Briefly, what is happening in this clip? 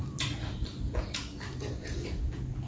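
Close-up eating sounds: a person chewing a mouthful of noodles, with short wet clicks and smacks that come and go, over a steady low hum.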